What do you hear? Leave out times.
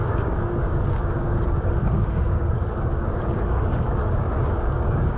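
Steady, loud rush of wind and road noise on the microphone of a moving rider, with a faint steady hum running underneath.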